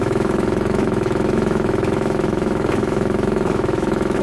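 Boat's outboard motor running steadily at trolling speed: a constant drone with a fast, even firing pulse.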